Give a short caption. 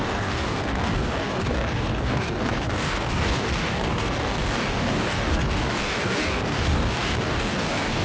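Wind buffeting a body-worn camera's microphone during a fast mountain-bike descent on snow.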